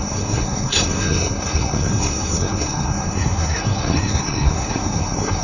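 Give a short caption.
Insects trilling steadily in a high, even tone.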